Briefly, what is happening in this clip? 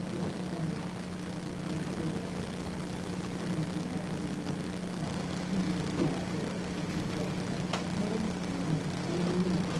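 Room tone dominated by a steady low hum, with a few faint clicks scattered through it.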